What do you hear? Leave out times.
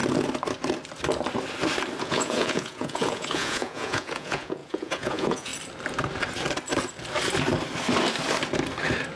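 A small knife on a keyring slitting the packing tape on a cardboard box, with the keys jangling and irregular scraping and clicks from the cardboard as the box is handled.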